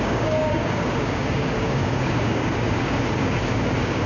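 Heavy rain falling steadily, splashing on wet pavement: a constant, even hiss.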